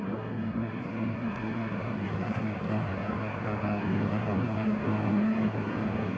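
Porsche Macan 4 electric SUV cruising at steady speed: tyre and road noise with a steady low hum, no engine note.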